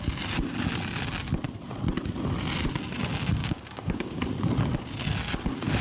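Fireworks display: rockets and aerial shells bursting in a rapid, uneven run of sharp bangs and pops, with dense crackling between them.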